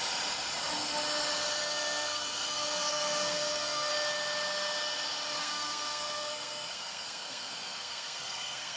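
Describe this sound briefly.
Woodmaster RT-1325 single-head CNC router's spindle running and cutting a wooden board, over the steady rush of its dust-extraction hose.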